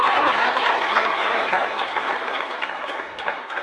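Audience applauding, the clapping slowly dying down. A high held note from someone in the crowd fades out in the first half second.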